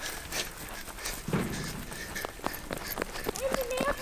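Footsteps of people running, an uneven patter of quick steps.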